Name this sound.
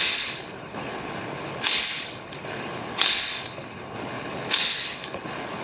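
air rifle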